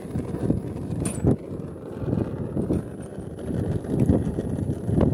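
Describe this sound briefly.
Brazing torch flame burning steadily at a copper pipe joint on an air-conditioner compressor, mixed with wind buffeting the microphone. A few short clicks break through.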